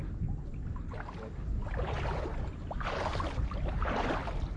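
Shallow water sloshing in three swishes about a second apart, stirred by a cast-net fisherman standing in it, over a steady low rumble.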